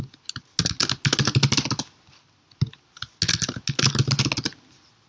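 Typing on a computer keyboard: two quick runs of keystrokes, the second starting about three seconds in, with a few single key clicks between.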